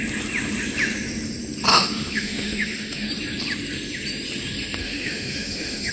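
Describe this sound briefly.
Outdoor natural ambience.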